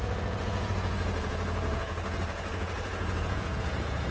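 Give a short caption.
Bobcat 721 hydrostatic skid steer's diesel engine running.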